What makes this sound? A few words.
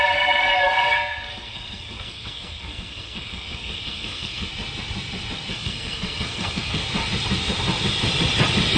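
steam train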